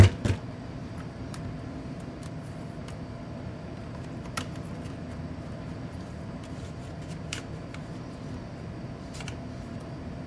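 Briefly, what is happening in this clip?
Plastic laptop display lid being handled and pried.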